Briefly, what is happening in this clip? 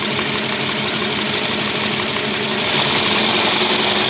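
Aster live-steam model locomotive Lion running on a test stand's rollers: a steady hiss of steam with the whir of the wheels and motion.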